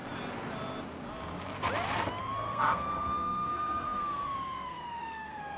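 Police car siren winding up about one and a half seconds in, then wailing: the pitch holds high, then slowly falls. Vehicle and road noise underneath.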